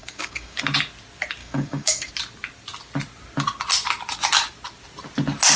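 Small items being handled and set down on a wooden table: irregular light clicks and rustles, with one louder clack near the end.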